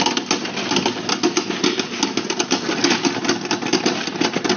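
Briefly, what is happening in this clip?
Two Beyblade Burst spinning tops battling in a plastic stadium.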